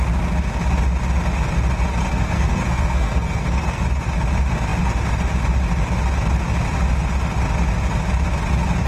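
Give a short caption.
Light aircraft in level flight: a steady engine drone mixed with heavy wind rush over the camera mounted outside the fuselage.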